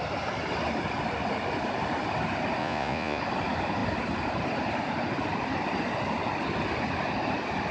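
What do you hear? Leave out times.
River water pouring over a low waterfall and rapids: a steady, unbroken rushing of whitewater.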